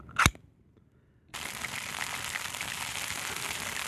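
A ring-pull tin of silkworm pupae cracks open with one sharp, loud pop. After a short silence comes a steady hiss with fine crackling: the pupae sizzling in oil in a frying pan over a campfire.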